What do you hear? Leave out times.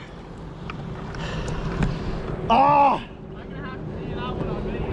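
Sea-Doo personal watercraft engines running at idle, a steady low hum, with voices calling out loudly over it several times.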